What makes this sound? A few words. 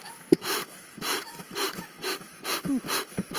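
bee smoker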